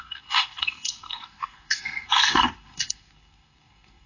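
Plastic DVD cases handled and put away: a few sharp clicks and rattles, the loudest about two and a half seconds in.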